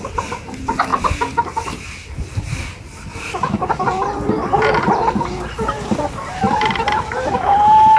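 A flock of brown laying hens clucking in a henhouse: many short, overlapping calls, with one louder drawn-out call near the end.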